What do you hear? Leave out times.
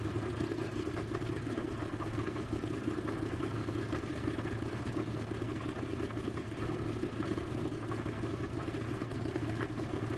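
Pratt & Whitney R-1830 Twin Wasp radial engine of a C-47, run without its cowlings, running steadily to warm up for a compression test.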